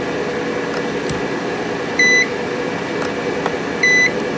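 Handheld battery spot welder beeping three times, about two seconds apart, each a short high beep, as its pen is pressed to nickel strip on Sub-C Ni-Cd cells. Faint clicks fall between the beeps.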